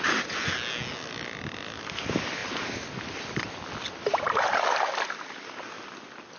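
Fishing line being pulled up by hand through a hole in the ice, with soft rustling, then a largemouth bass splashing in the water of the hole for about a second, some four seconds in, as it is brought to the surface.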